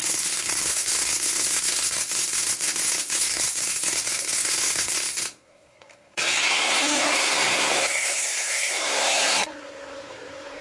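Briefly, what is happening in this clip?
MIG welding arc crackling and sizzling as a steel tube is welded to a perforated steel disc. It comes in three runs.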